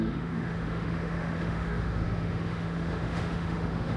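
Steady low hum with a constant low tone over a background rumble, and a faint thin high sound about a second in.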